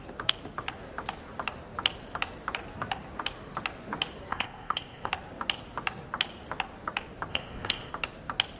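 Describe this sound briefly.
Table tennis knock-up.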